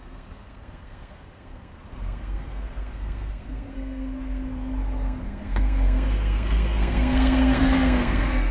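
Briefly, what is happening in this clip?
Diesel double-decker buses running at a bus station, a steady low engine rumble throughout.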